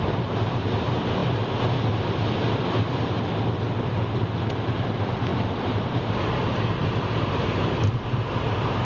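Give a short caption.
Steady road and engine noise inside a car cruising at highway speed, a constant low drone under a rush of tyre noise.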